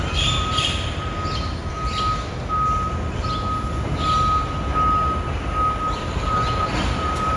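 BYD electric garbage truck's reversing alarm beeping steadily, about one and a half beeps a second, as the truck backs up toward the bins, over a low hum.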